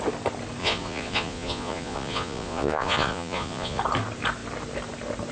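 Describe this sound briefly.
A person chewing and biting braised meat close to the microphone: irregular wet mouth smacks and clicks.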